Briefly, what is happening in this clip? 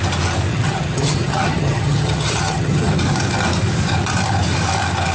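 Wooden spatula stirring and scraping in repeated strokes across a stone-coated wok, with a sizzle from garlic, coriander roots, pepper and brown sugar frying in the pan.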